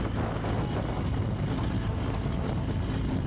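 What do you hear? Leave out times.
BMW R1250GS boxer-twin engine running steadily as the motorcycle rides along, with wind noise on the microphone.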